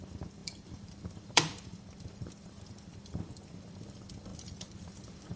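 Fireplace crackling: a low steady rumble with scattered irregular pops and one sharp, louder pop about a second in.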